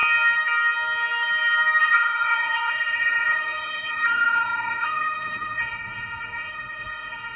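Police car siren of Carabinieri patrol cars, its pitch stepping back and forth between notes. It starts abruptly, fades from about two-thirds of the way through, and cuts off suddenly.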